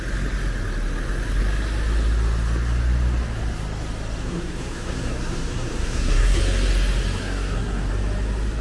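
Low, steady rumble of road traffic, with a car passing by about six and a half seconds in, swelling and fading.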